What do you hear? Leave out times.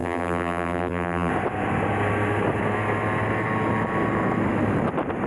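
Street go-kart's small engine running at road speed, heard from on board, with wind blowing on the microphone.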